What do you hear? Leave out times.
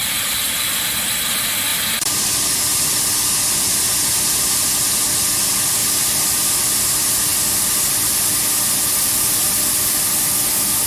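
Claas Lexion 570C combine harvester running at close range: a loud, steady engine and machinery noise with a strong hiss.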